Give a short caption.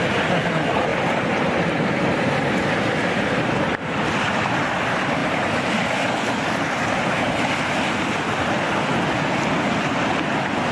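Flood-swollen river rushing steadily over rocks at the bank: a loud, even rush of water.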